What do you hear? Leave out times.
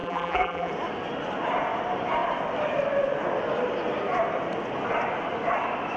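Dogs yipping and whining over the chatter of a crowd, a steady, busy din with no single sound standing out.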